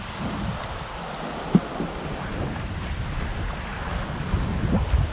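Wind buffeting the microphone in gusts over a steady hiss of shallow sea water, with one sharp click about one and a half seconds in.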